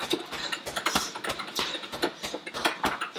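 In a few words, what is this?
punching bag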